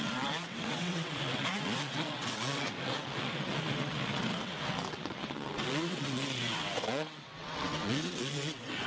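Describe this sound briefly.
Several two-stroke motocross bikes revving hard and accelerating, their engine pitch rising and falling over and over as the throttle opens and closes, with more than one bike heard at a time.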